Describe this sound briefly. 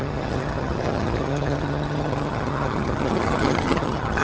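Road traffic on a busy city avenue.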